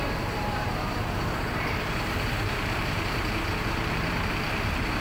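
A bus's diesel engine idling steadily close by, a constant low hum.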